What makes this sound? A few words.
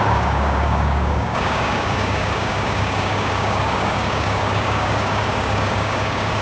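traffic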